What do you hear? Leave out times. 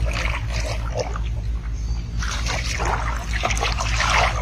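Hands splashing and sloshing through shallow water in irregular bursts as fish are grabbed by hand, with pauses between the splashes.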